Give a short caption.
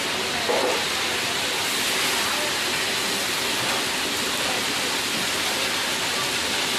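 Hot oil in a wok sizzling steadily as whole mantis shrimp deep-fry, with a few short pops.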